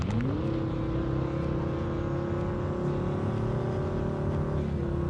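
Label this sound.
car engine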